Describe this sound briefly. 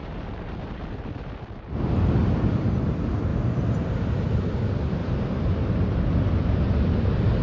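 Steady wind rush and road noise of a Subaru WRX hatchback driving along the highway, heard from a camera mounted on the outside of the car.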